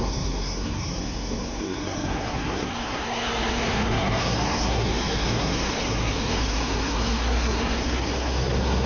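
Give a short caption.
De Havilland Canada DHC-6 Twin Otter's twin PT6A turboprop engines heard from inside the cockpit, running steadily at taxi power with a low propeller hum and a high turbine whine.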